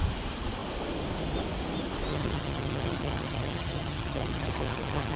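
Wind buffeting the microphone over steady sea noise: an even rushing hiss with an uneven low rumble.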